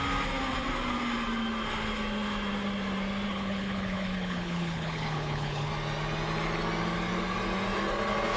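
Sport motorcycle engine running at road speed under heavy wind and road noise; the revs ease off slowly through the middle and build again toward the end.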